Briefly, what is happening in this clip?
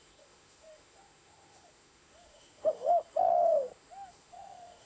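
Spotted dove (tekukur, 'leopard/blorok' form) cooing.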